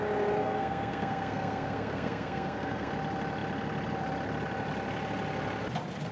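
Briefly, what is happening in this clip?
John Deere 2038R compact tractor running under load as its loader bucket scrapes and pushes dirt, with a steady whine that shifts in pitch.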